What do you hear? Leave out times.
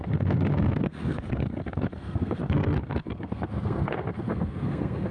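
Wind buffeting the microphone of a phone on a moving motorcycle, with the motorcycle's engine running underneath.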